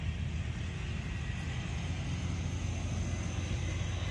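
A steady low droning hum from an engine or motor running, even and unbroken.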